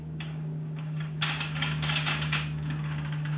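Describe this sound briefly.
Small metal clicks and taps of washers and nuts being fitted onto bolts and turned hand-tight on the aluminium end bracket of a Granberg Alaskan chainsaw mill.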